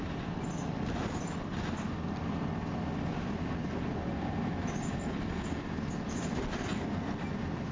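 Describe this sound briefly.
Interior ride noise of a 2002 Blue Bird CS transit bus under way: the Cummins ISC inline-six diesel's low drone, stepping in pitch several times, over road noise.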